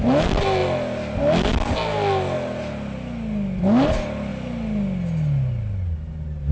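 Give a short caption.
BMW E92 M3's S65 V8 through an M Performance exhaust, revved in about a dozen sharp throttle blips, in pairs and short runs. Each blip rises quickly and falls back to idle.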